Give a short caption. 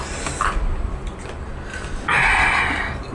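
Small mouth clicks and lip smacks.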